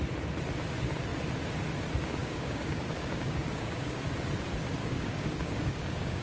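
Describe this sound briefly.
Swollen, fast-flowing floodwater of a river in spate, rushing steadily as a loud, dense, low wash of water.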